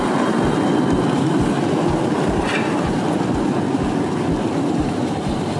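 Chemnitz Bahn tram-train rolling past at close range: a steady rumble of running gear on the rails with a regular low knocking from the wheels. A faint high squeal comes briefly near the middle.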